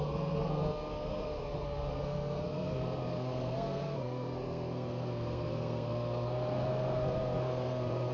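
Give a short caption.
FPV quadcopter's brushless motors and propellers whining, a steady whine of several tones that steps up and down in pitch a few times as the throttle changes.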